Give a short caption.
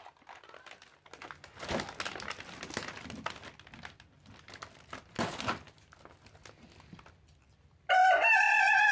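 A monkey rummaging through a gift box, crinkling paper and plastic treat wrappers in short bursts.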